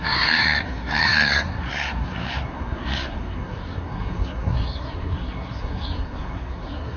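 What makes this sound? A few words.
crow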